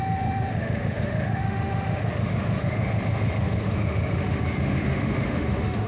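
CC 203 diesel-electric locomotive passing close by with a loud, steady low engine rumble. Over it, a level-crossing warning alarm alternates between two tones, high and low.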